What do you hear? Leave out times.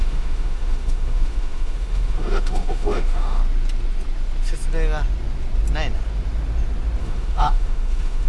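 Steady low rumble of a camper van driving along a wet road, with short stretches of a voice talking over it.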